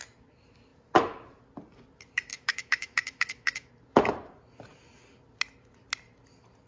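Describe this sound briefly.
Three metal idle control valves for a Mercedes-Benz 560SEL, shaken by hand one after another so they rattle in quick runs of sharp clicks with a faint metallic ring.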